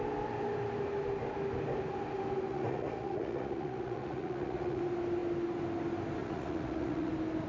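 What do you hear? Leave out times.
JR 205 series (0 subseries) electric train heard from inside the car at floor level: its traction motor and gear whine, several tones falling slowly and steadily in pitch as the train slows, over a steady rumble of wheels on rail.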